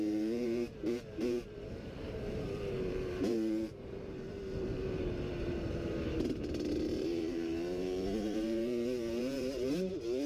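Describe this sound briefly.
Honda CR80 two-stroke dirt bike engine being ridden hard, its pitch rising and falling over and over with throttle and gear changes.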